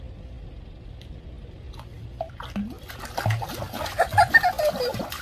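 Pool water splashing as a Shih Tzu in a life jacket paddles its legs, held by its harness at the pool edge; the splashing starts about two and a half seconds in and is busiest near the middle.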